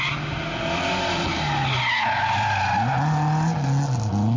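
Rally car engine revving hard, its pitch climbing and dropping in steps through gear changes, with tyres skidding on loose gravel.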